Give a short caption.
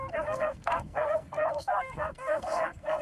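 A pack of beagles baying together without a break, several dogs giving tongue at once as they run a rabbit's scent trail.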